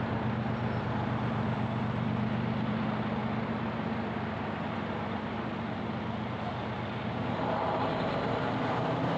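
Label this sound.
engine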